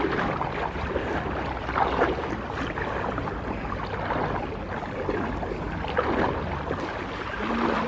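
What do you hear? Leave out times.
Floodwater sloshing and splashing with uneven strokes as people wade knee-deep through it, over a steady rush of flowing water.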